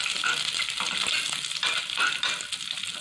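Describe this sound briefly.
Cashew nuts sizzling as they fry in ghee in a non-stick pan while being stirred, with repeated short scrapes and clicks of the stirring utensil against the pan.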